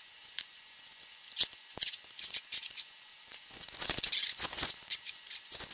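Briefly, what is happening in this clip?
Small clicks, taps and scrapes of a record-player cartridge and its plastic cartridge carrier being handled as the old cartridge is taken out and the new one fitted.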